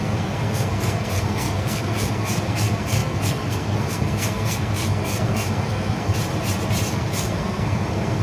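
Julienne peeler scraping down a raw carrot in quick repeated strokes, about four a second with a short pause partway through, cutting it into thin strips. A steady low hum sits underneath.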